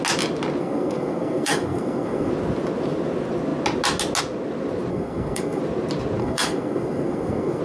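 Hard plastic toy pieces, Kamen Rider Progrise keys, being handled: about half a dozen sharp plastic clicks at irregular intervals, with a quick run of three about four seconds in, over a steady low hiss.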